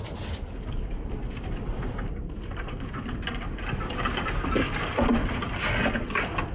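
A black squirrel's claws scratching and pattering on bare branches as it climbs, with a few sharper clicks about five and six seconds in.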